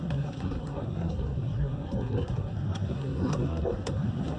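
Steady low rumble of a ČD RailJet train running along the track, heard from inside a Viaggio Comfort passenger coach, with a few faint clicks.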